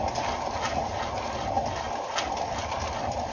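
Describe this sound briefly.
Paint-pouring spinner turning a canvas, a faint steady whir with a patter of small clicks.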